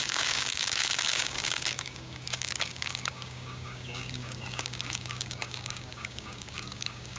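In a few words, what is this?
dry leaves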